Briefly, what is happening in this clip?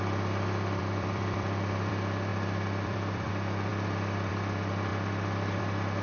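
An old lorry's engine idling with a steady, even low hum.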